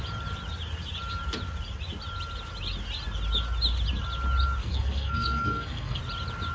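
A brooder full of Cornish Cross chicks peeping nonstop, a dense chorus of high, overlapping peeps. A steady beep repeats about once a second throughout, over a low rumble that swells in the middle.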